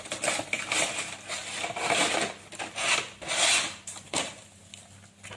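A dry, uncooked lasagna sheet being scored with a knife on a hard surface to snap it in half: about half a dozen short rasping scrapes, fading toward the end.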